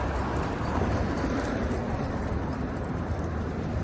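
Steady noise of car traffic going by on the street, with a low rumble.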